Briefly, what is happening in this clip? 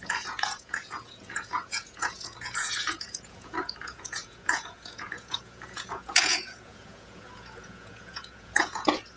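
Tempering of garlic, cumin, curry leaves, dried red chillies and salted dried chillies frying in hot oil in a steel pan, giving irregular small pops and crackles, with a steel spoon clinking and stirring in the pan.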